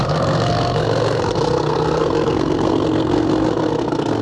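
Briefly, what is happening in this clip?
Four-rotor rotary engine of a turbocharged Mazda RX-7 race car revving and running hard.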